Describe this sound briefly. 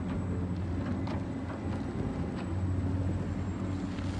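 Large Caterpillar hydraulic excavator's diesel engine running steadily while digging, with a few sharp clanks from the bucket working rocky earth.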